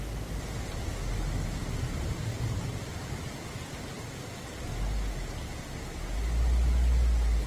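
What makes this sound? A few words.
rain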